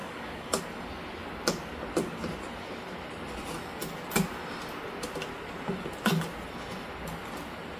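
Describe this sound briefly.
Irregular light clicks and taps of computer parts being handled and fitted during a PC build, about ten in all.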